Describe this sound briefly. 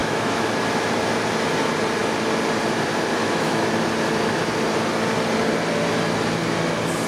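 R68 subway train pulling out of the station and rolling past along the platform: a steady rumble of wheels on rails, with several held tones over it.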